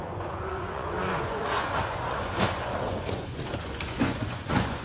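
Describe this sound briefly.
A rally car on a gravel stage: steady engine rumble.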